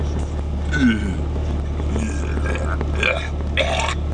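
A man burping, once about a second in and again near the end, over a steady low hum.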